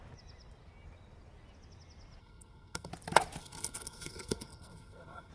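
Wooden kyykkä bats and pins clattering: a run of sharp wooden clacks from about two and a half seconds in, the loudest near the start of the run.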